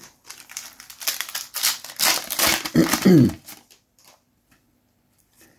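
Foil wrapper of a Panini FIFA 365 trading-card packet being crinkled and torn open, with the rustling loudest two to three seconds in.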